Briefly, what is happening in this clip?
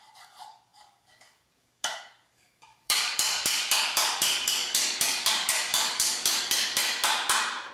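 Steel hammer beating a 16-gauge cold-rolled steel fender blank over a sandbag to rough in its shape.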